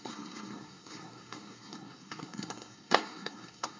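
Inline skates on a concrete sidewalk: faint rolling with irregular clacks, one louder about three seconds in.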